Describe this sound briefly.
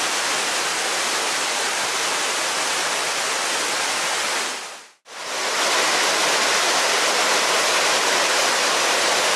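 Waterfall cascades and a rushing stream: a steady hiss of falling and tumbling water, broken by three brief fades to silence.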